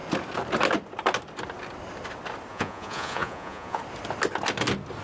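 Plastic interior door trim panel of a Ram pickup being lifted off the driver door: sharp clicks and snaps as it releases from the door, two loud ones about a second in and a quick cluster of several near the end.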